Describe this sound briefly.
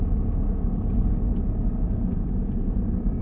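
A car's engine and tyres running in town traffic: a steady low rumble.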